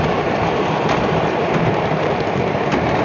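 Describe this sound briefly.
A fireworks market's stock of fireworks going off all at once.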